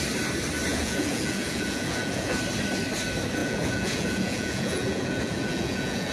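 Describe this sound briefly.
Freight cars rolling past on steel rails: a steady noise of wheels on track with a faint, steady high-pitched squeal.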